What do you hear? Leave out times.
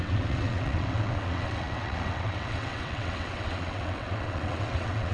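Airbus A330 jet engines spooling up to takeoff power.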